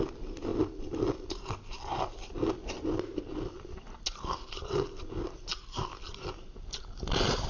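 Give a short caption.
Crunching bites and chewing of a frozen, sugar-crusted treat: a dense, irregular crackle of crunches.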